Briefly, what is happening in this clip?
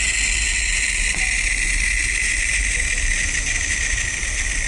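Aerosol AC vent cleaner spraying foam through its extension tube into a car's dashboard air vent.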